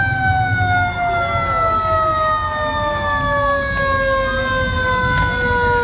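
Fire truck siren, wound up just before and slowly winding down in pitch, one long falling wail. A short, loud burst of noise cuts in near the end.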